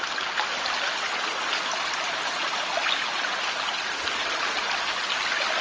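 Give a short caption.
Shallow rocky stream running over stones.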